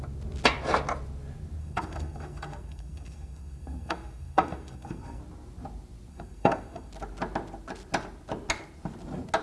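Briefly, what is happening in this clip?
Wrench tightening the nuts on a steel garage-door hinge that carries a newly replaced roller: irregular sharp metal clicks and knocks, over a low steady hum.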